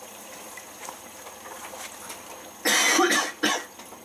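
A person coughs twice, sharply, about three seconds in: a longer cough, then a short one. It is far louder than the faint sloshing of a Miele Professional PW6055 washing machine tumbling wet laundry in its drum during the prewash.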